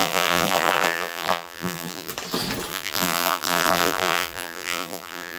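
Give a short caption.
Footsteps crunching and scraping over ice and frozen snow, in uneven bursts of a few steps at a time.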